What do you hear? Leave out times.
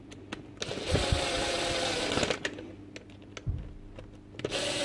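Scattered clicks and knocks of small metal parts being handled.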